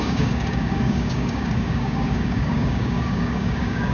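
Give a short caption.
Steady low rumble of a commercial kitchen's background machinery, with a few faint light ticks over it.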